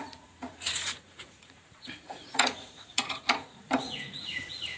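Scattered metal clicks and clinks of a steel ring spanner knocking against the rice mill's steel roller housing. From about four seconds in, a bird calls in quick repeated chirps.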